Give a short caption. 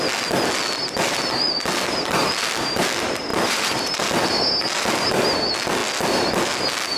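A 100-shot 20 mm whistle-tail fireworks cake firing in rapid, near-continuous succession: a dense run of launches and bangs with a high, warbling whistle from the shells' whistle tails over them. It starts with a sudden bang just after a brief moment of quiet.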